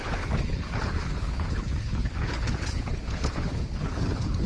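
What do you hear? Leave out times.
Wind buffeting the microphone on a fast mountain-bike descent, with the tyres rolling and skidding over loose, dusty dirt and rocks. Frequent sharp clatter and knocks come from the bike over rough ground.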